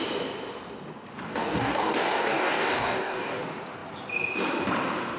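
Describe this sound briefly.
Squash ball struck hard against the court walls in a rally, several sharp smacks.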